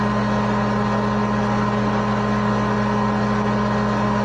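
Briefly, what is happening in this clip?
A steady hum made of several fixed tones over a faint hiss, with no other sound standing out.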